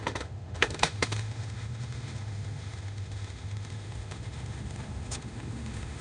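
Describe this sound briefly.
Skateboard riding on concrete, in several separate runs: stretches of wheels rolling, broken by sharp clacks of the board hitting the ground and the obstacles.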